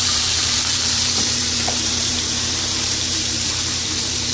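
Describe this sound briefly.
Pork patties frying in a cast iron skillet: a steady sizzle.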